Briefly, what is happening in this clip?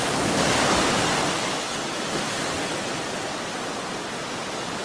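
Ocean surf washing in and out: a steady rush of waves that swells and eases slowly.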